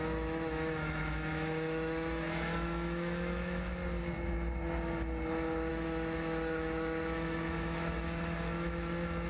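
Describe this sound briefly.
Chevrolet Cavalier street stock race car's engine, heard from inside the cockpit, running hard under racing load. Its pitch dips and climbs again several times as the car lifts off and gets back on the throttle around the oval.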